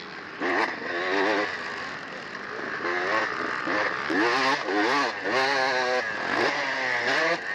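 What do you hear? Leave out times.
Honda CR250 single-cylinder two-stroke motocross engine under hard riding: it revs up through the gears and drops back again and again, with the throttle shut off briefly several times.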